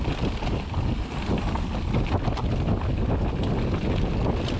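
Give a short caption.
Wind rushing over the microphone as a Mondraker Foxy enduro mountain bike rolls fast down a dirt trail, its knobby tyres running over the ground and the bike rattling and clicking over bumps.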